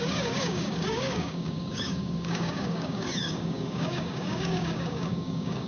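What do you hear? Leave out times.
Electric motor and gears of a Traxxas TRX-4 RC crawler whining in short bursts of throttle, the pitch rising and falling as the truck inches forward and back.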